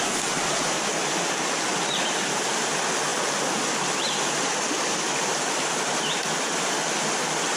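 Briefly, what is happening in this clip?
Creek water running over a shallow riffle in a steady rush.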